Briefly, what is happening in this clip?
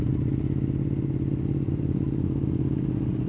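A Holden VH Commodore's engine running as the car drives out.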